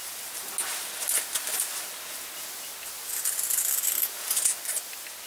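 Fabric scissors snipping through thick layered seam allowances of a sewn pouch: four sharp snips, the loudest near the end. Just before the last snip there is a rustle of fabric being handled.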